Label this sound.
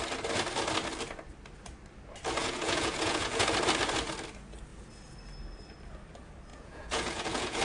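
sewing machine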